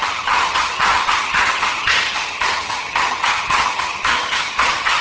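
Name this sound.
jump rope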